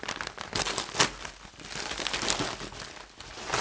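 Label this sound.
packing paper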